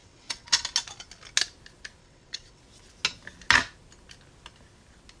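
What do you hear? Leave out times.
Small hard clicks and taps of an ink pad case and a clear acrylic stamp block being picked up and set down on a craft mat.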